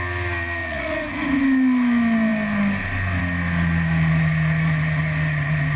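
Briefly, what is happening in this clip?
BMW S1000RR inline-four engine at speed on track with steady wind noise.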